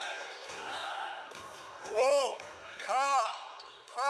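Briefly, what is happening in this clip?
Basketball dribbling on a hardwood gym floor with short sneaker squeaks, echoing in a large hall.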